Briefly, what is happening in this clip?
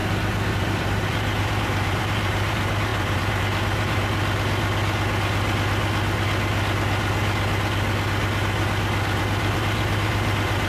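2013 Detroit DD13 inline-six diesel engine catching and briefly revving as it starts.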